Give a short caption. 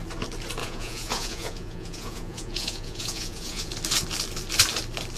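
Foil trading-card pack crinkling and tearing as it is opened by hand.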